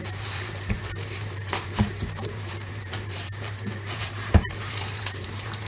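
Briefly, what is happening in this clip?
Hands squeezing and kneading raw ground meat for meatballs, mixed with egg whites, in a plastic bowl: irregular wet squelches and soft slaps.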